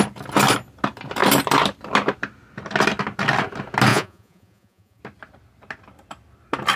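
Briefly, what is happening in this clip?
Metal hand tools clinking and rattling as they are handled: irregular clusters of sharp metallic clinks, with short pauses between them.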